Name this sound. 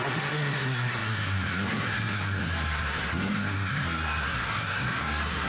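car engine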